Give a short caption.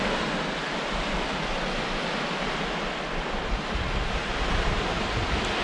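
Steady rush of Baltic Sea surf on the beach below.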